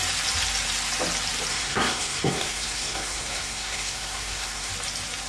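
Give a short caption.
Ginger-garlic paste frying in hot oil in a kadhai: a loud sizzle that starts suddenly and slowly dies down, with a few sharp clicks.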